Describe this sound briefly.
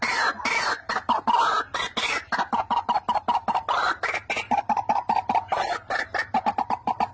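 White-breasted waterhen calling.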